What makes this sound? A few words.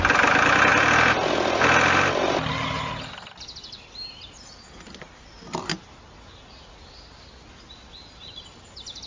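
tractor engine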